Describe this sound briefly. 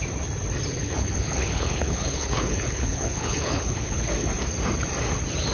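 Low rumble of wind on the microphone, with a steady high-pitched drone of insects above it.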